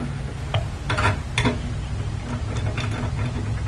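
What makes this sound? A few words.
hardware handling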